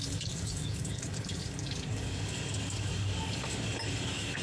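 Water trickling and dripping down an engine block, with scattered small drip ticks and one sharp click about four seconds in.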